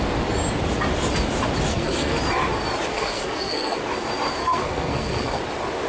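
A dog whining: a faint series of short, high-pitched whines, with a couple of soft knocks in between.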